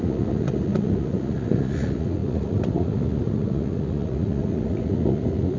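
A car's engine and tyres heard from inside the cabin while it drives at a steady speed on a paved road: a steady low rumble with a faint engine hum.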